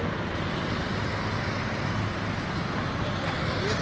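Steady road traffic noise from vehicles moving along a city road, engines and tyres, with a faint voice near the start and end.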